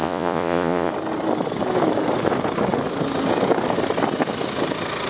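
Motorcycle engine running steadily while the bike rides along, heard from on the bike.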